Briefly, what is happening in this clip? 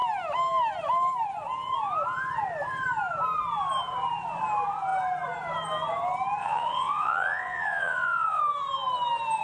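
Several police sirens sounding together, overlapping.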